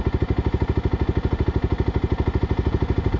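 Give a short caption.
An engine idling steadily, a low, even pulsing hum that holds the same pitch throughout.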